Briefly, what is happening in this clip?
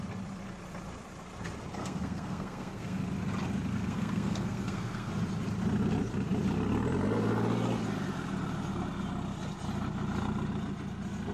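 Mahindra Thar 4x4's engine pulling under load as it climbs a rocky off-road slope.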